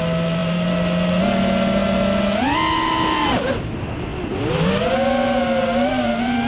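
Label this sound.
drone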